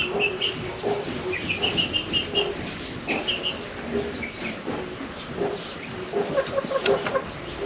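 Domestic chickens clucking in short, repeated low calls, with quick runs of high chirps over them.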